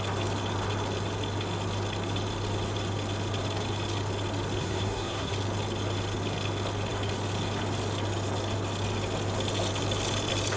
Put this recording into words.
laundy at sunday noon, the recorder turns a rather boring activity into a sonic experience.